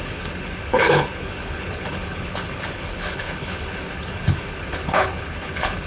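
Cardboard trading-card hobby box being opened by hand and its packs pulled out and set down on the table: a short noise about half a second in, then a few light taps and knocks, the sharpest one about four and a half seconds in.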